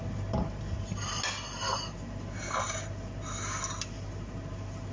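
Kitchenware being handled: a dull knock about half a second in, then a sharp click and a few light clinks and scrapes, as a pan of oil sits on the glass hob and a plate of skewered sausages is moved beside it.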